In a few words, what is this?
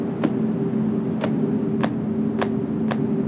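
ticking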